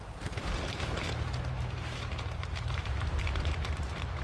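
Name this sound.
campfire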